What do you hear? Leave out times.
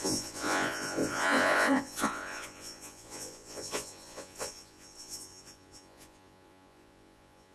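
A house cat playing with a feather wand toy on carpet: a run of irregular small taps, scuffles and rattles as it pounces and the toy is flicked about.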